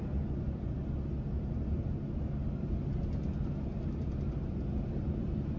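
Bharat Benz bus's diesel engine and road noise heard from inside the front cabin while cruising at highway speed: a steady low drone.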